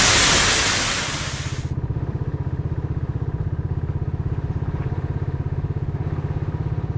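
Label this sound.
motorcycle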